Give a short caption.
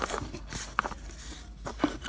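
Handling noise as plastic Littlest Pet Shop figures are moved and set down by hand: small irregular clicks, taps and light rustles.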